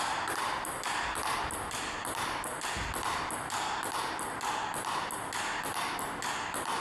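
Table tennis rally of quick backhand blocks with a penhold pips-out bat: the celluloid ball clicking off the bat and bouncing on the table in a steady, fast rhythm of about four clicks a second.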